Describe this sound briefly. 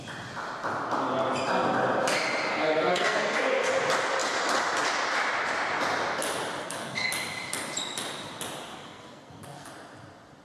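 A table tennis ball clicking off bats and the table in rallies, heard over spectators' voices. There are two long swells of crowd noise.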